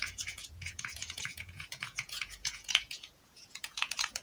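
A metal spoon stirring aker fassi powder and milk in a small plastic cup, making quick, irregular scrapes and clicks against the cup, with a short pause about three seconds in.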